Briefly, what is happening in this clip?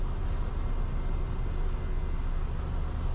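Land Rover Defender 110's Rover V8 engine and road noise heard from inside the cabin while driving at a steady speed: a steady low drone.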